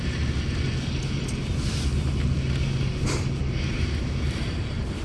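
Boat motor running at a steady low hum while the jon boat trolls.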